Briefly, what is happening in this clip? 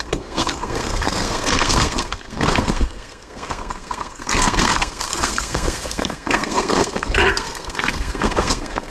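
Mountain bike rolling down a loose, rocky trail: tyres crunching and clattering over stones, with constant irregular knocks and rattles from the bike.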